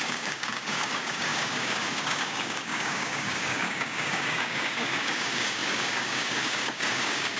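Heavy hail pelting down without a break: a dense, steady clatter of countless small hailstone impacts.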